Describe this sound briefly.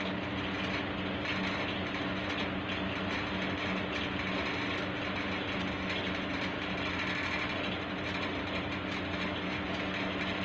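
Electric motor-driven machinery running on the mains supply: a steady hum with a dense, rattling clatter.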